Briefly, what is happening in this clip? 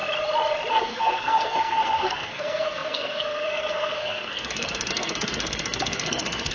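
Frogs calling at night.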